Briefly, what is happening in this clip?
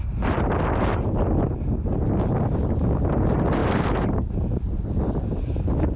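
Strong wind buffeting a body-worn action camera's microphone.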